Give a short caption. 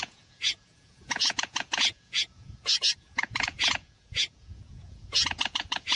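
Bird-lure recording of moorhen and snipe calls.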